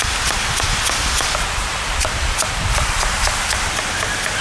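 Chef's knife slicing through fresh strawberries and striking a wooden log chopping block, a quick series of short knocks about three a second.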